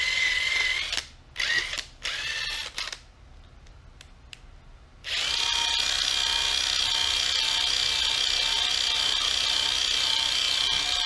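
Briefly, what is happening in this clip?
Electric buffing tool whining as it polishes a clear plastic gauge-cluster lens.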